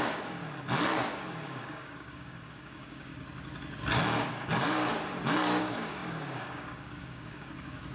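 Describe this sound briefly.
Mercedes-AMG GT's 4.0-litre twin-turbo V8 revved in quick blips while stationary, through an Fi Exhaust catless downpipe and valved cat-back muffler with the valve open. Each rev rises sharply and falls back toward idle, about fifteen times, often two or three in quick succession.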